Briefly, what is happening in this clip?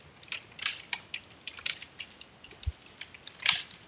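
Typing on a computer keyboard: faint key clicks in short, irregular clusters as a command is typed.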